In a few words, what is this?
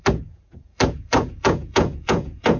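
hammer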